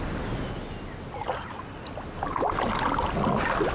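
Kayak paddle strokes: water splashing and dripping off the blade, with small clicks, starting about two and a half seconds in after a faint, quiet stretch.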